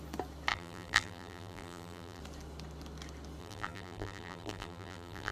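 Egg-yolk batter pouring in a thin stream onto meringue in a glass bowl: scattered small clicks and splats at irregular intervals, the loudest about a second in, over a steady low hum.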